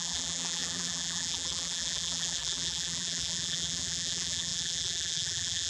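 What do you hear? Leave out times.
Steady, high-pitched chorus of insects droning in several pitches at once.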